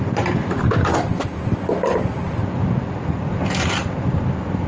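Plates and serving dishes clinking and knocking against each other as they are picked up and stacked, a few separate knocks in the first two seconds, and a short rustling hiss about three-quarters through.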